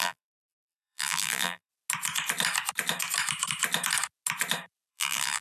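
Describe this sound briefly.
Typewriter-style keystroke sounds, one crisp clack for each key typed on a computer keyboard set to sound like an old typewriter. They come in quick runs of typing broken by short pauses.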